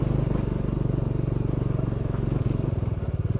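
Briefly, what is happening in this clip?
Bajaj Dominar 400's single-cylinder engine running steadily as the motorcycle rides off a wooden plank bridge onto a rough gravel track.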